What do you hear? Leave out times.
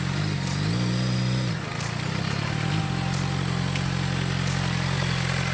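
Sport motorcycle engine running as the bike rolls up at low speed: a steady low engine drone.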